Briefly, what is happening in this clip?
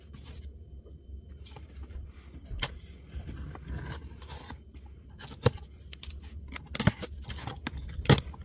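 Cardboard shipping carton being handled and torn open along its adhesive tear strip, with scattered taps and scraping.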